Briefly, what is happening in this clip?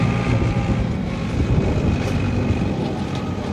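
Antique farm tractor engine running at a tractor pull.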